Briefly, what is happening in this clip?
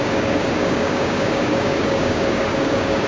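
Steady whirring hum of a standing passenger train's running machinery, with one constant mid-pitched tone over it.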